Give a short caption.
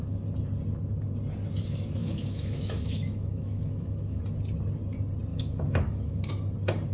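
Steady low hum.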